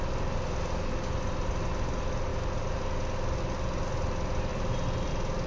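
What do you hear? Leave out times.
Steady engine-like hum with a constant mid-pitched tone over a bed of background noise.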